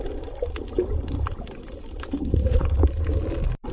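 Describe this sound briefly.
Underwater sound through a camera sealed in a waterproof case: a muffled, low rush of moving water with a rumble and scattered faint clicks.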